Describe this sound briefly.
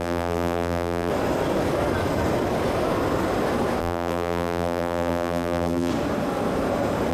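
Steady, loud din of a crowded exhibition hall.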